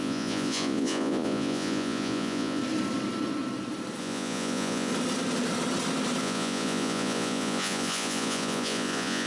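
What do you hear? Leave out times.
Steady hum of bakery machinery with the knocks and clatter of metal bread racks and trays being moved and loaded into a deck oven.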